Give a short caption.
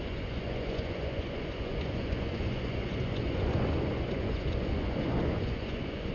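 Wind rushing over the microphone during a paraglider flight, a steady low rumbling hiss.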